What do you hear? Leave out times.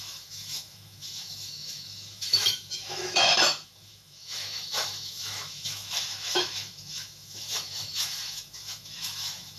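Paper rustling and sugar scraping as fried doughnuts are rolled in cinnamon sugar.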